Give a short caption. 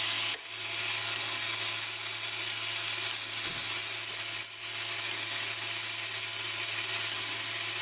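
Small electric gear motor running steadily in reverse, turning a Geneva cam and six-slot Geneva wheel with a low hum and a thin high whine. A few brief clicks come at irregular moments.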